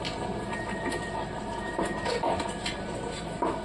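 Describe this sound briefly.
Semolina (suji) halwa hissing and bubbling in a pan while it is stirred with a wooden spatula. A few sharp knocks and scrapes of the spatula against the pan stand out.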